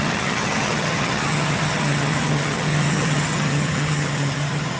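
Engine hum of a passing vehicle, swelling from about one and a half seconds in, loudest a little past the middle, then fading, over a steady background hiss of traffic noise.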